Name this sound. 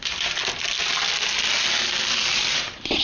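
masking tape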